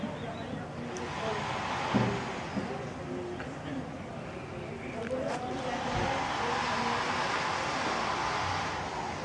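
Steady rushing road and wind noise of a car, with indistinct voices underneath.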